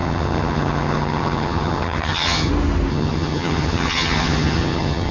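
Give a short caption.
Ceramic bowls and dishes clinking as they are handled and set down.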